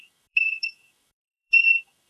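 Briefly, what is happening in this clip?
Chalk squeaking against a chalkboard as words are written: a string of about six short, high-pitched squeaks.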